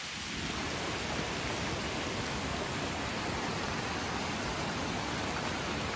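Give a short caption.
Heavy rain pouring down in a steady, even hiss.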